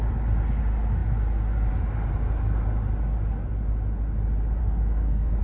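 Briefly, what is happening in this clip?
Car cabin noise while driving: low engine hum and steady tyre and road rumble.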